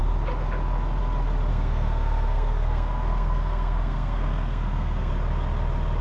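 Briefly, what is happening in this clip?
A heavy truck's engine running steadily: a deep, even hum with a thin, steady high whine over it.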